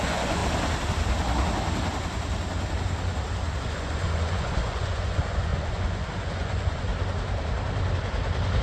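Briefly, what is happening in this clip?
Boeing CH-47 Chinook tandem-rotor helicopter flying low past.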